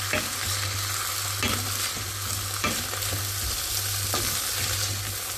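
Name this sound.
frying rice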